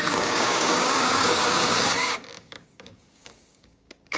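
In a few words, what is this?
power saw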